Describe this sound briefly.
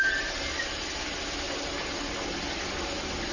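Merseyrail electric passenger train at a station: a low steady hum with scattered light ticks.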